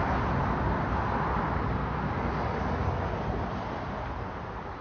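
Road traffic noise: the even rush of a passing vehicle, loudest at first and fading away over the last few seconds.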